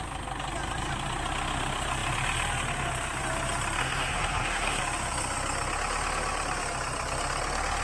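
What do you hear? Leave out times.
Belarus 510 tractor's diesel engine running steadily under load as it pulls a trolley heaped with sugarcane.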